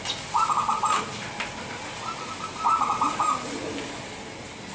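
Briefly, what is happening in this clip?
Local-strain zebra dove (perkutut) cooing.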